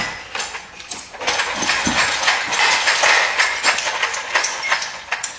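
Child's plastic toy accordion being shaken and swung, giving a dense run of clicks and rattles, loudest in the middle.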